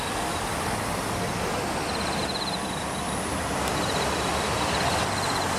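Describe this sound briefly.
Steady road traffic noise with an engine running in it.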